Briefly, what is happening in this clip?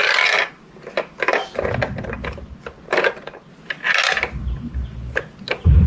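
Rubik's Perplexus maze cube turned and tilted in the hands: small metal balls rattle and roll in their plastic mazes in irregular clusters of clinks, along with clicks of the plastic cube pieces as they turn.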